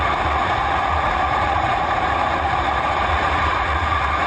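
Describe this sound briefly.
Jet fighter engines running: a loud, steady noise.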